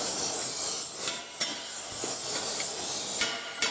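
Gas torch flame hissing steadily while a hammer strikes a punch several times, tapping a heated steel ring gear down onto a tractor flywheel.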